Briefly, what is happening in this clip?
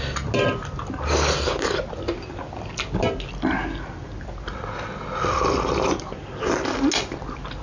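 Close-up eating sounds: wet chewing and lip smacking of fish and dhido eaten by hand, with scattered short clicks of fingers on steel plates.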